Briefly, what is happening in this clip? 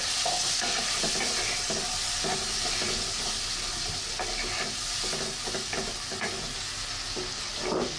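Sliced onions and spice paste sizzling in hot oil in a nonstick wok, a little water just added, while a wooden spoon stirs and scrapes the pan in short strokes.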